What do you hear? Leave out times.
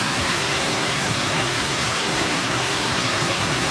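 A thick meat stew simmering in a pot over a wood fire, giving a steady bubbling hiss.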